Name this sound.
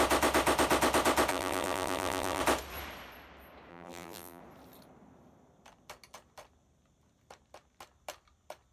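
machine gun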